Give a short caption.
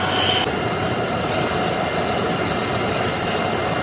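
Heavy engine lathe running steadily while its tool turns a large shaft, the cut breaking off chips.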